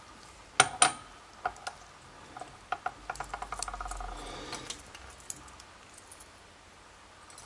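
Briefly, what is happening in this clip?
Small metal clicks and taps of a brass lock cylinder being taken apart, its plug pushed out of the threaded body with a follower rod.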